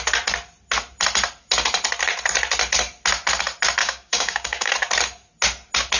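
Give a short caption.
IBM Model M buckling-spring keyboard (1989) being typed on fast: a dense run of sharp, loud key clicks.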